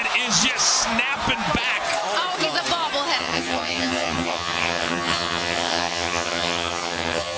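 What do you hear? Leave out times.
Boxing arena crowd shouting and whooping, with repeated sharp thuds from the ring as the boxers trade punches and clinch.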